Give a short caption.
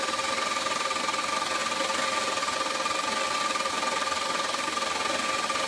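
CNC milling machine's spindle running as an end mill cuts a clear plastic block in a detail clean-up pass after the rough cut.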